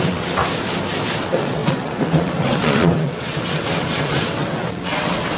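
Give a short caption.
Hands-on salmon and sushi preparation: irregular rubbing and scraping with a few light knocks over a constant kitchen hiss.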